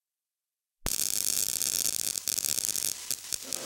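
After about a second of silence, loud static hiss starts suddenly, then breaks up into a run of crackles and pops in the last second.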